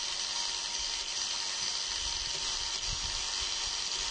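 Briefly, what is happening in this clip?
Cordless angle grinder with a cutting disc running steadily as it cuts through a fiberglass panel along a marked line, a continuous high whine.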